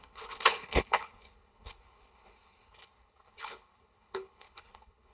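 A few faint, scattered clicks and rustles from a traditional bow and arrow being handled, as an arrow is taken up and nocked for the next shot.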